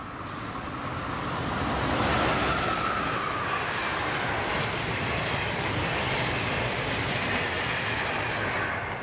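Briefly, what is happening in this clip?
Freight train hauled by two red Crossrail electric locomotives passing close by: a loud continuous rumble and clatter of wheels on rail.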